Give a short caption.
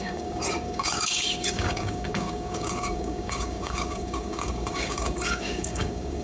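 Garlic being peeled and handled on a wooden cutting board: scattered clicks and knocks.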